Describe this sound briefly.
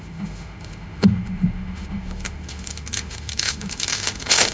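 Trading-card packaging being torn and crinkled while cards are handled.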